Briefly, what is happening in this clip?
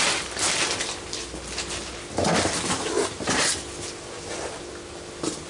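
Plastic wrapping and foam packing being handled inside a cardboard box: irregular rustling and crinkling in bursts, with a few sharp knocks.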